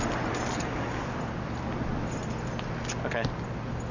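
Light metallic jingling in two short bursts, about half a second in and again past two seconds, over steady background hum.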